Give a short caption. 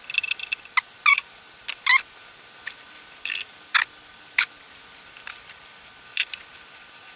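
Hand assembly of an airgun's top rail: scattered light clicks and taps of small bolts, washers and a screwdriver against the metal parts.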